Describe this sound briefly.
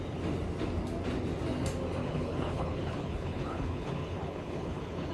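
New York City Subway 7 train running on its elevated track, heard from inside the car: a steady rumble with a few faint clicks from the rails.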